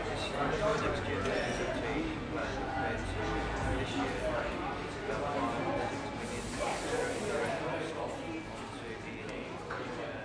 Londres, Royaume-Uni - Prêt à manger
Inside a restaurant, Zoom H6